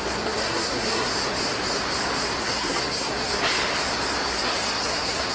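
Insects chirring, a high pulsing buzz that repeats evenly several times a second, over a steady outdoor hiss.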